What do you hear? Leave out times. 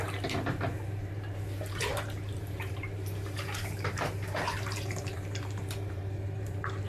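Bathwater splashing and dripping as feet in wet canvas Converse sneakers move in a bubble bath, with water running off a lifted shoe.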